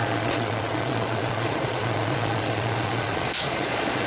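A steady low hum of room noise, with one sharp knock about three and a half seconds in as the cardboard boxes are handled.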